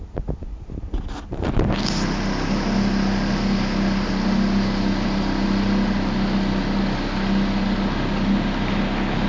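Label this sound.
boat engine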